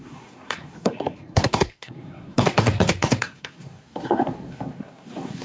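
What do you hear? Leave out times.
Pneumatic brad nailer firing nails into pine boards.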